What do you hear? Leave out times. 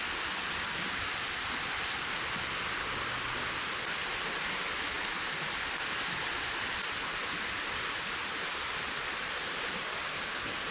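Shallow river water running steadily over a gravel riffle. A few short, high, falling chirps come through it.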